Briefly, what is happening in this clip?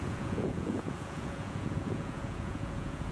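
Road traffic passing close by, with a police motorcycle and police cars going past and wind rumbling on the microphone.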